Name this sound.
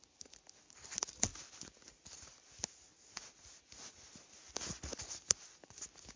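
rustling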